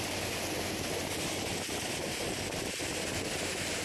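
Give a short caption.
A sailboat's Yanmar inboard diesel running at a steady cruising speed, a constant low drone, with water rushing along the hull and wind noise.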